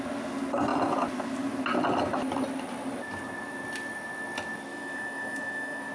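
Kitchenware clattering in two short bursts, over a steady low hum; a faint, steady high whine starts about three seconds in.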